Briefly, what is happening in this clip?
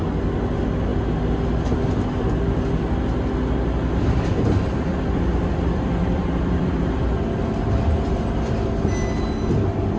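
Scania K230UB bus heard from inside the cabin on the move.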